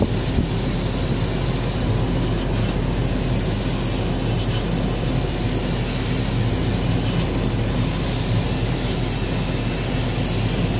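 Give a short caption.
Double-head laser cutting machine running as it cuts PVC tarpaulin.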